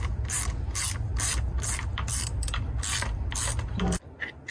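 Socket ratchet wrench clicking as its handle is swung back and forth, undoing a bolt on the outboard's powerhead, in short bursts about twice a second. It stops abruptly about four seconds in, with a few fainter clicks after.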